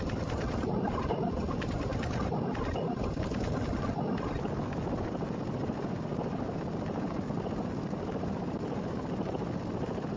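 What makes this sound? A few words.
mechanical drone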